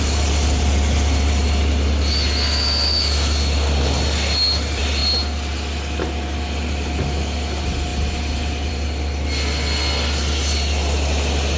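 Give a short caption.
Table saw starting up and running, cutting half-inch-deep shoulder cuts across the edges of wooden stock.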